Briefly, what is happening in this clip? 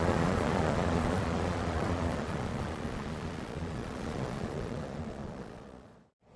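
Surf.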